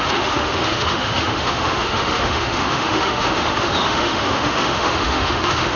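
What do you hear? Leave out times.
Ducklings pecking grain off the floor of a plastic basin: a steady, dense clatter of bills tapping on plastic, with a few faint peeps.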